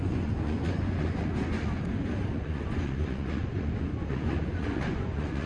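New York City subway train running at speed, heard from inside the car: a loud, steady rumble of wheels on rails with occasional faint clicks.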